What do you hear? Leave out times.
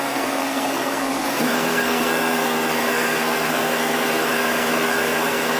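Engine of a crane truck running steadily under the load of its UNIC truck-mounted crane, its pitch shifting up and down several times as the boom is worked.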